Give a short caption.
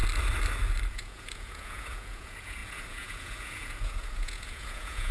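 Snowboard sliding and carving down a groomed ski run: the board scraping over the snow, with wind rumbling on the action camera's microphone.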